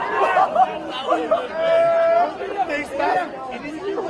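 Overlapping voices of several people on the sideline chattering and calling out at once, none of them clear, with one drawn-out call about halfway through.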